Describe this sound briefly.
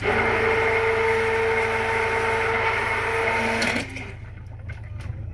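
Stick blender running in soap batter in two bursts, mixing in fragrance oil.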